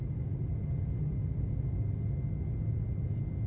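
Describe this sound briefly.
Commercial airliner's jet engines at takeoff power, heard from inside the cabin: a loud steady rumble with a thin high whine over it, through the takeoff roll and lift-off.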